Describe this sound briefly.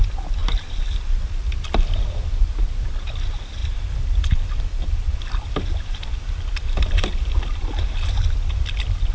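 Kayak paddle strokes: double-bladed paddles dipping and splashing in the sea beside a plastic sit-on-top kayak, with irregular short splashes and knocks. A steady low rumble runs underneath.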